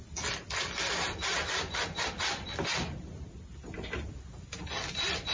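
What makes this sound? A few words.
cordless drill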